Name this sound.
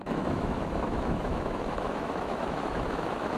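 rain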